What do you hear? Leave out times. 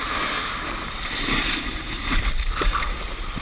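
Snowboards sliding and carving over packed snow: a steady scraping hiss with a few sharp knocks.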